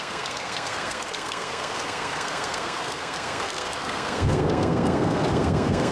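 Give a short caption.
Steady rain falling on trees and grass.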